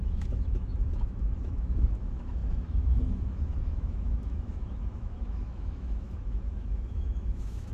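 Low engine and tyre rumble of a car heard from inside the cabin as it drives slowly, easing off as the car comes to a stop near the end, with a short click just before the end.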